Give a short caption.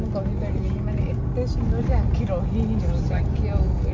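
Steady low rumble of engine and road noise inside a moving coach at cruising speed.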